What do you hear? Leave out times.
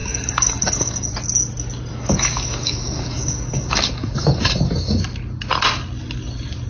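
Scattered clicks, knocks and rustles from a cat tussling with a feathered lure on a telescopic fishing-rod cat toy as the rod is swung and cast.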